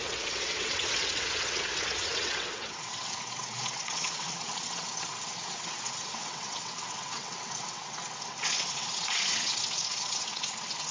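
Marinated chicken pieces frying in hot oil in a non-stick kadai: a steady sizzle. Twice near the end the spattering surges loudly and briefly as green chillies and curry leaves hit the oil.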